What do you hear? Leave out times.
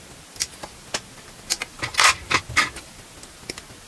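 Hobby side cutters (nippers) snipping plastic model-kit parts off the runner.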